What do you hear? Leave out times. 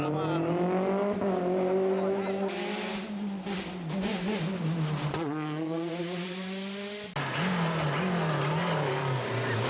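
Rally car engines revving hard past the camera, the pitch climbing and dropping with each gear change and lift, in a series of short cut-together passes.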